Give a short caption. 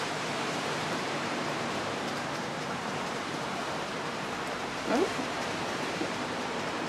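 Steady outdoor ambience.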